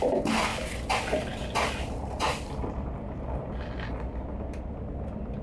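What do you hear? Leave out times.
Hot pomegranate juice being ladled out of a large aluminium pot and poured through a funnel into a glass bottle.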